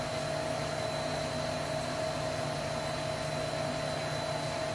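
Steady whirring noise of a running machine, with a constant pitched hum and a faint high whine, unchanging throughout.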